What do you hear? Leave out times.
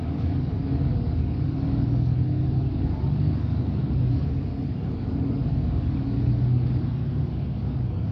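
Inside an Alexander Dennis Enviro200 MMC single-deck diesel bus on the move.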